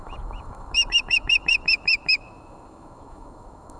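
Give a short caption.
Ospreys at the nest calling.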